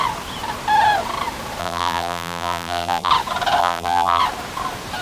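A flock of cranes calling: many short, arched calls overlapping and repeating.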